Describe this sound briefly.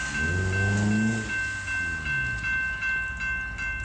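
Diesel freight locomotive's air horn sounding the standard grade-crossing signal: two long blasts, one short and one long, over a steady low rumble.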